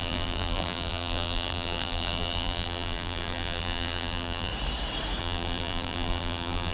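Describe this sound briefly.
Steady low rumble with a faint hiss over it from a train on a heritage steam railway.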